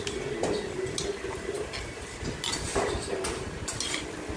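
Utensils clinking against a bowl while sauced jjolmyeon noodles with bean sprouts and cabbage are mixed: a scatter of short sharp clicks over soft stirring.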